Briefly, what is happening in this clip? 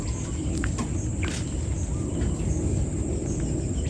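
Outdoor ambience of an insect chorus: a steady high, thin chirring. It sits over a low rumble of wind, with a few faint ticks.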